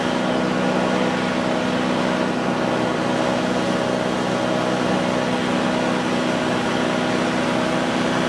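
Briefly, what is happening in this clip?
Light aircraft's engine running steadily in cruise, heard on board: a constant drone with an even hiss of air over it.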